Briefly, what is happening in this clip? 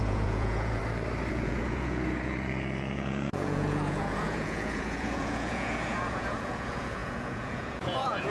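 Road traffic: a motor vehicle's engine runs with a low, steady drone that rises slightly in pitch.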